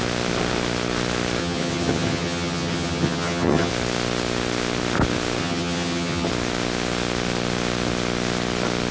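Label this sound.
hum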